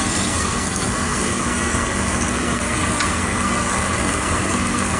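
Hot water simmering quietly in a pan on the stove: a faint, steady bubbling hiss over a low steady hum, with a light tick about three seconds in.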